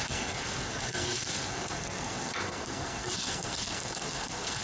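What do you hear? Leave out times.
Cucumber thalipeeth sizzling in oil on a tawa over high heat, a steady crackling hiss. It is flipped with a wooden spatula.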